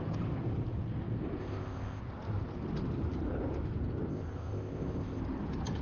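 Steady low rumble of road traffic with wind buffeting the microphone. A few faint clicks near the end.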